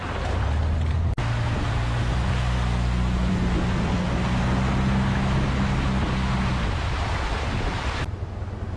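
Long-tail boat engine running steadily as the boat speeds along a canal, under a loud rush of water spray and wind. The sound cuts out for an instant about a second in, and the hiss of spray drops away near the end.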